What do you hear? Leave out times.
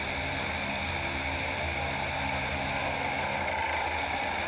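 Propeller of a de Havilland DHC-2 Beaver floatplane driven by a magniX magni500 electric motor, running steadily as the plane moves across the water on its floats, with the rush of spray and wind over the airframe.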